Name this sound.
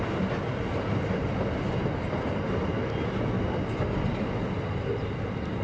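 train wheels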